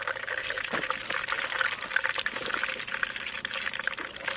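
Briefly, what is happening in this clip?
Fish frying in hot oil: a dense crackling sizzle.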